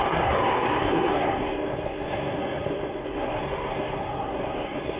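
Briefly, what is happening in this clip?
Amtrak Surfliner bilevel passenger cars rolling past at close range, wheels running on the rails, the noise fading steadily as the train moves on.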